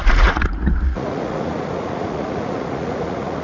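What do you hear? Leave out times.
Whitewater river rushing in a steady hiss.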